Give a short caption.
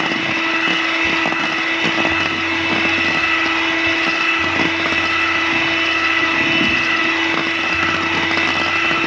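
Electric hand mixer running steadily on high speed, its beaters whipping chilled cream in a stainless steel bowl: an even, unbroken motor whine.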